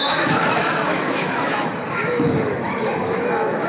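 A basketball being dribbled on a hardwood gym floor, a few separate thumps ringing in the large hall, over a background of voices.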